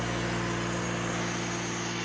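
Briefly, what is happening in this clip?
Diesel engine of a skid-mounted air compressor running steadily and evenly, freshly serviced with new oil and a new filter.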